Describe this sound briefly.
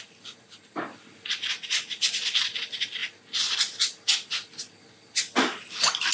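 Watercolour brush working on mixed-media paper.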